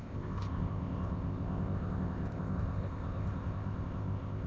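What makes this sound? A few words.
car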